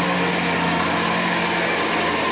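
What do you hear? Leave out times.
Bobcat compact track loader's diesel engine running steadily as the machine drives across the dug-out yard on its rubber tracks.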